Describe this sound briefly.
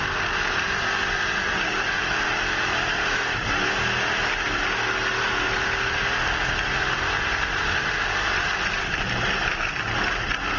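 Sprint car's 602 crate small-block V8 running hard around a dirt oval, heard from inside the cockpit: a loud, continuous engine note that rises and falls as the car goes down the straights and through the turns.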